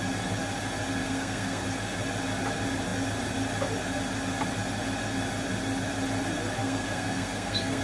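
A steady low machine hum with a constant drone, typical of a small food kiosk's running equipment, with a few faint clicks.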